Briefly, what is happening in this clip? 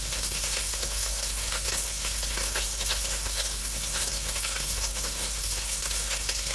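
Cubes of tofu frying in oil in a non-stick pan: a steady sizzle with many light crackles, as the pieces are stirred and turned with a spatula.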